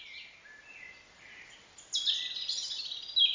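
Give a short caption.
Songbirds singing.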